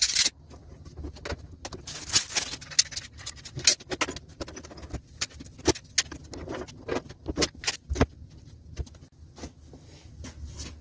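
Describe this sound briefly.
Metal bar clamps being handled and tightened on a glued-up wood panel: scattered clicks and knocks.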